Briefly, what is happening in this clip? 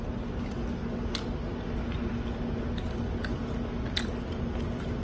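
A person chewing a crunchy fried taco shell with the mouth close to the microphone, with a few sharp crunching clicks scattered through the chewing. A steady low hum sounds underneath.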